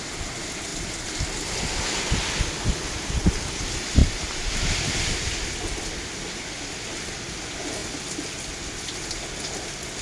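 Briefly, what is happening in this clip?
Hurricane rain pouring down with gusting wind.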